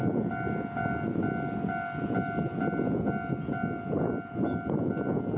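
Japanese level-crossing warning bell ringing in a steady repeating ding about twice a second, over the rumble of an approaching Enshu Railway electric train. A single sharp knock about four and a half seconds in.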